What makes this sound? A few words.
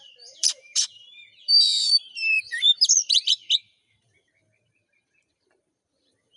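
magpie-robin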